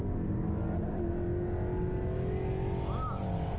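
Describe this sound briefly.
V8 muscle car engine accelerating hard.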